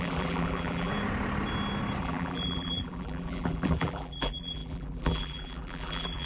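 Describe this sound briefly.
Side-loader garbage truck's diesel engine idling steadily while spilled trash is gathered by hand from gravel, with scattered knocks and rustling.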